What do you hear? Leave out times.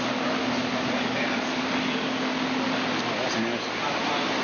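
Loud, steady machine noise.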